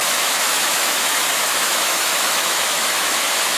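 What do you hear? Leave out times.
Rain-fed cascade of water tumbling over rocks.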